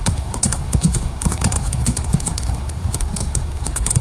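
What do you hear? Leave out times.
Typing on a computer keyboard.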